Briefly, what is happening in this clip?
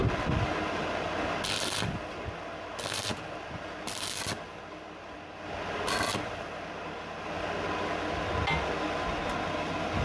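Stick (arc) welder laying short tack welds on steel.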